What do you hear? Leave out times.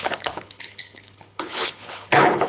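Plastic shrink-wrap being slit and torn off a cardboard trading-card box and crumpled by hand.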